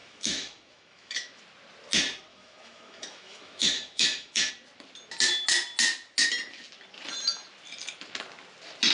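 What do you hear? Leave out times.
Blacksmith's hammer striking heated iron on an anvil, with a metallic ring.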